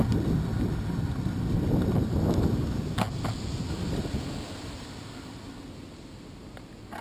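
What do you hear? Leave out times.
Wind rushing over a handlebar-mounted camera's microphone on a moving bicycle on wet pavement, a steady low rumble.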